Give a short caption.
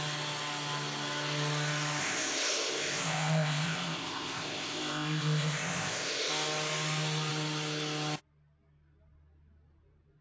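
Random orbital sander running over a wooden tabletop with a shop vacuum extracting dust through a hose on the sander: a steady motor hum under a loud rushing hiss.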